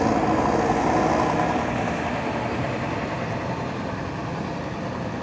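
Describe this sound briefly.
Diesel engines of large intercity coach buses running as they pull away, mixed with road traffic.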